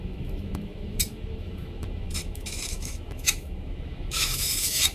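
Steel notched trowel scraping thinset mortar in several short strokes, with a longer scrape near the end.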